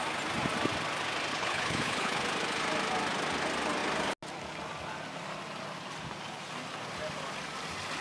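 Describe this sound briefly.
Steady outdoor background noise with faint voices.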